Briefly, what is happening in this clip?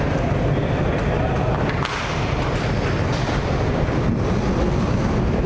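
Loud, steady rushing noise with a heavy low rumble, unbroken throughout.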